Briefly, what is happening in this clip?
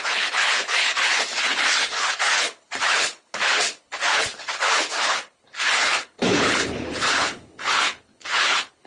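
Stiff push brush scrubbing a wet, soapy rug in quick back-and-forth strokes, a scratchy rubbing.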